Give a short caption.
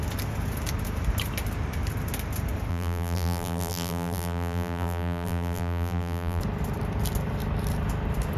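Pomegranate being broken apart by hand, with small irregular crackles and clicks as the peel and membranes tear and the arils are pried loose into a wooden bowl.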